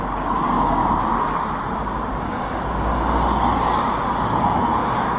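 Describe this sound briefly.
A car driving past close by.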